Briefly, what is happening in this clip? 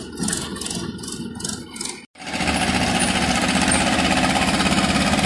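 Farm tractor's diesel engine running steadily.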